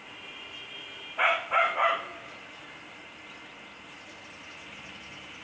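A dog barking angrily, three quick barks about one and a half seconds in.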